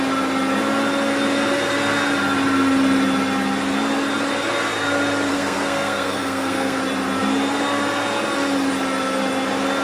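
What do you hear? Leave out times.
Hoover Concept One self-propelled upright vacuum cleaner running steadily as it sucks up clumps of dryer lint from a rug, its motor pitch wavering slightly.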